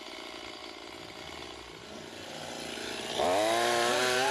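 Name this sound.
chainsaw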